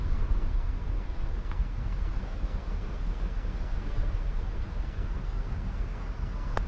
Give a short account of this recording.
walk around boundary stone at the location between Italy and Slovenija, winds through poplar grove and sea waves softly flow together ... borders ”that are not” ...